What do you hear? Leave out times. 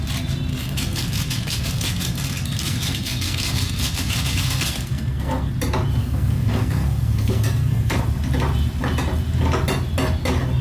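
Onion-tomato masala sizzling in a steel pan while a metal spoon stirs it, clinking and scraping against the pan.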